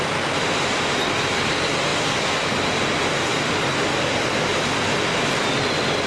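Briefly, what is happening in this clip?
Steady station-platform ambience beside a standing shinkansen train: an even rushing noise with no pauses and a faint high tone over it.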